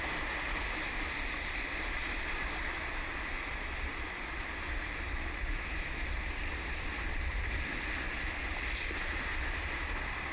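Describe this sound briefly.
Rushing whitewater river, a steady splashing rush with a low rumble beneath it.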